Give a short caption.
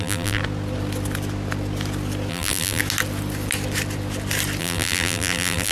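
Plastic seasoning sachets crinkling as they are squeezed and shaken out over cup noodles.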